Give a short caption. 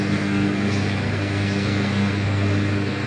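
A steady low motor hum, swelling and easing a little, with a few faint short high chirps now and then.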